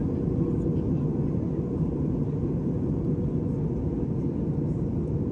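Steady low rumble inside a jet airliner's cabin in flight: engine and airflow noise, even and unbroken.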